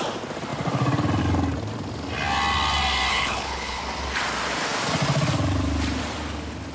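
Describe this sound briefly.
Underwater ambience.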